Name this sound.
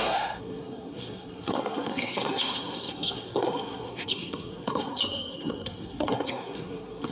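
tennis ball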